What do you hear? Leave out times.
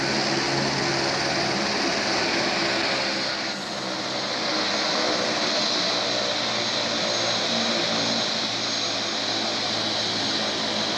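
Light military helicopter running on the ground with its main rotor turning, ready to lift off.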